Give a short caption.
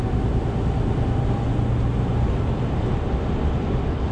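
Renault T 460 truck's six-cylinder diesel engine running under way, steady and loud.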